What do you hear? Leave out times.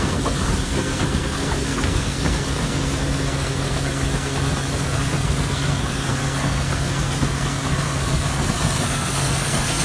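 A C-Dory 23 Venture's outboard engine runs steadily at cruising speed, heard from inside the cabin as a constant hum under the rush of water along the hull.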